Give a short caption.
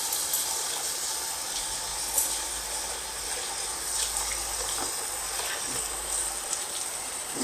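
Barber sink's hand spray hose running steadily as shampoo lather is rinsed from a head into the basin.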